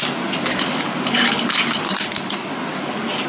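Sharp metallic clicks and light scraping from a Tank007 TC19 flashlight being handled: a burst of clicks at the start, then a scrape followed by several clicks in the middle.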